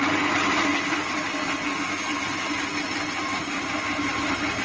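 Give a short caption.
Band sawmill cutting lengthwise through a hardwood acacia beam: a steady motor hum under the hiss of the band blade in the wood.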